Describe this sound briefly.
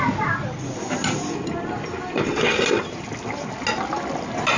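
A metal spatula knocks and scrapes against an aluminium kadai while a curry is stirred, over a low simmering sizzle.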